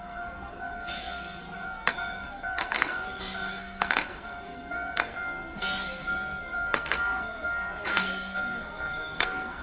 Baixi, 白沙屯, 通霄鎮 - In the railway level road
Matsu Pilgrimage Procession, Crowded crowd, Fireworks and firecrackers sound